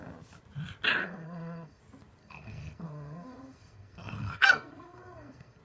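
English bulldog puppy growling in about four short bouts, the pitch bending up and down, the loudest near the end, as it wrestles and tugs at its plush bed with its mouth.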